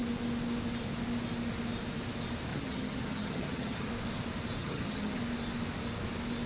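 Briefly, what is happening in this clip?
Lawn sprinklers spraying water over a grass field.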